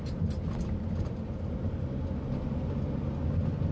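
Car heard from inside its cabin while driving: a steady low rumble of engine and road noise.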